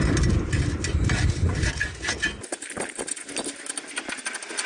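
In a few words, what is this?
bolt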